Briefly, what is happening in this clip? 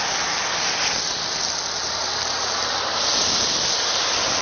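Foam cannon spraying thick car shampoo foam: a steady hiss of spray.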